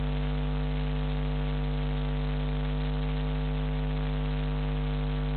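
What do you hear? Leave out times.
Steady electrical mains hum with a buzzy edge and a constant hiss of static.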